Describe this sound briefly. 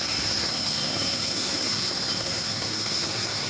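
Fully pneumatic ECODRIL 432 drill rig drilling rock with a down-the-hole hammer: steady, loud hammering and compressed-air blast as cuttings are blown out of the hole.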